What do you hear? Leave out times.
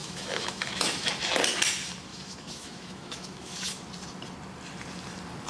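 Black disposable gloves being pulled on and tugged into place over the hands: rubbery rustling with scattered snaps and crinkles.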